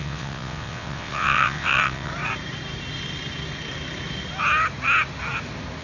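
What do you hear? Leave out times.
Young macaque crying.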